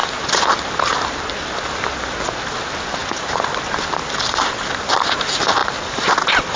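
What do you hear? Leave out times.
Footsteps crunching irregularly through thin snow over grass: a walker and a dog on a leash, the paws sometimes breaking through the snow.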